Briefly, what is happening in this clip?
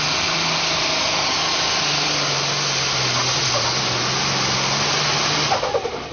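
An Allis-Chalmers Heavy Super Stock pulling tractor's turbocharged diesel engine holds a steady note at the line.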